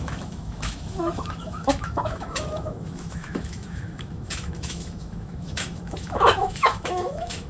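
Backyard hens clucking: a few short clucks about a second in, and a louder burst of clucks near the end. Sharp ticks come and go throughout.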